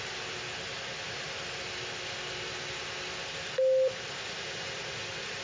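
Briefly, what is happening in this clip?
Nissan Quest's 3.5 L V6 idling steadily, heard from inside the cabin, run for a minute after a fresh oil and filter change.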